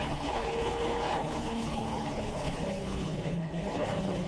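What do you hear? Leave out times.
Holden VT Commodore saloon race car's V6 engine heard from inside the cabin under racing load, its pitch climbing and holding on the straights.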